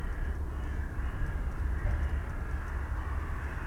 Berlin, Plänterwald, Spree - coal freighter shunting
coal freighter shunting and freeing the water way from ice, in front of heating plant Klingenberg, ambience, crows, distant sounds from the power station
(Sony PCM D50, DPA4060)